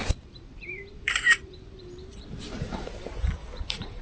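Smartphone camera shutter sound: one short click about one and a half seconds in, as a photo is taken. A faint short chirp comes just before it.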